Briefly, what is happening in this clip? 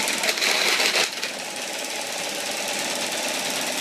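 Homemade neodymium-magnet engine driving a flapping-wing mechanism, starting up suddenly and running with a loud, very fast rattle.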